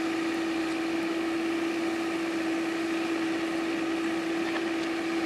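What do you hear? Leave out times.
JCB 3DX backhoe loader's diesel engine running steadily under work with a constant whine.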